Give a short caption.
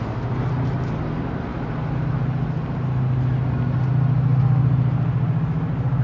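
Street traffic with a heavy vehicle's engine running nearby.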